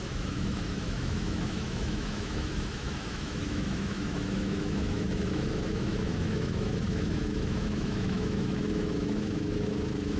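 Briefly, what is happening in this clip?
Traffic on a rain-soaked city street: a steady hiss of rain and wet tyres.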